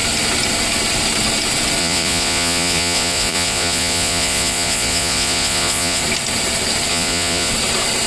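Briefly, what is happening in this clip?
Small lathe running steadily, spinning a carbon fiber cue shaft while a twist drill bit bores into the ferrule end to remove the old ferrule.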